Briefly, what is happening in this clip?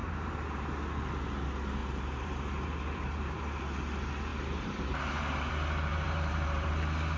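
Small crawler bulldozer's diesel engine running steadily under load as it pushes mud through shallow water.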